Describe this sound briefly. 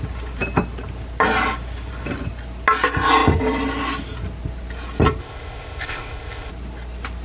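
Wooden chopsticks stirring and clinking against a glass mixing bowl, working shredded zucchini, potato and shrimp into beaten egg.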